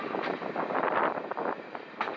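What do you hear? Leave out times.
Passenger train running, heard from an open carriage window: wheels clatter over the rail joints over a steady rumble.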